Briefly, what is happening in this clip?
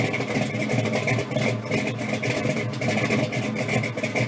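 A loud V8 engine running, full of rapid, uneven firing pulses.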